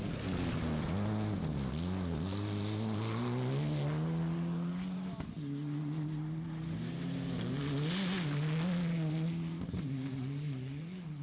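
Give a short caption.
Rally car engine at full throttle.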